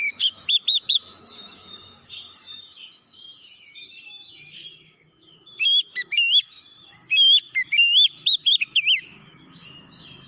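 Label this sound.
magpie-robin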